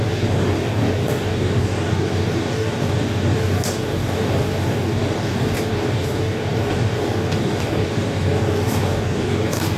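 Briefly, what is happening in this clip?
A steady machine hum, with a few scattered sharp clicks and snips from scissors cutting packing tape and cardboard boxes being handled.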